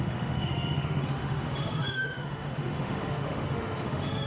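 Road traffic: a steady rumble with several brief high-pitched squeals.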